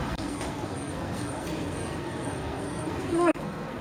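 City street ambience: a steady hum of traffic and passers-by, with a faint high chirp repeating about three times a second. About three and a half seconds in, a short voice is the loudest sound and is cut off abruptly.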